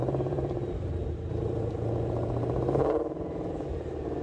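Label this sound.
car engine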